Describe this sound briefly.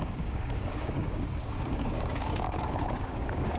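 Wind buffeting the microphone of a mountain bike rolling fast down a dirt trail, mixed with steady tyre roar and small knocks from the bike over the ground.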